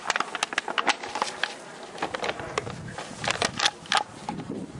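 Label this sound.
plastic bottle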